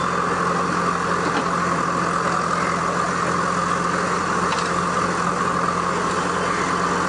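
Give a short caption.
Heavy diesel engine of a lattice-boom crane running steadily during a lift, a constant low drone with a few faint clicks and knocks over it.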